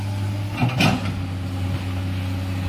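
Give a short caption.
Komatsu hydraulic crawler excavator's diesel engine running steadily under load while its bucket scrapes and knocks against rock and stony earth.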